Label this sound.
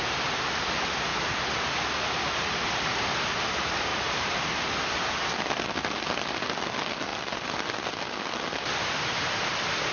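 rain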